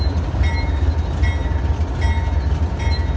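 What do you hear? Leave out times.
GE ES44DC diesel locomotive pulling a tie distribution train slowly past, giving a steady low rumble of engine and wheels.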